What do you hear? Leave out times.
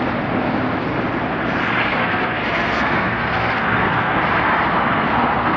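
Boeing 777 jet airliner taxiing, its twin turbofan engines giving a steady rush at low taxi power.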